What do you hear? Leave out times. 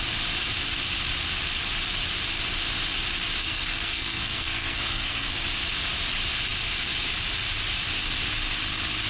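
Motorcycle engine running steadily while riding along the road.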